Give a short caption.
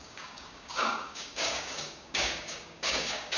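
Steel plastering trowel scraping wet corner cement across a plaster wall in a run of short, sharp strokes.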